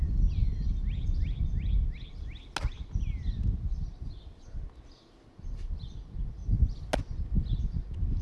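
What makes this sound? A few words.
catcher's mitt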